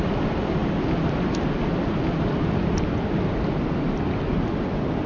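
Wind and rain: a steady low rush of wind with the hiss of rain, and a few faint ticks.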